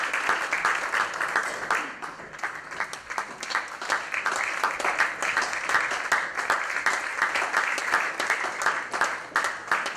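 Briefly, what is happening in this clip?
A theatre audience applauding.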